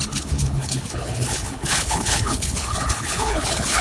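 Dogs playing rough on wood chips: scuffling and crunching under their paws, with a few short, high whining squeaks from about halfway.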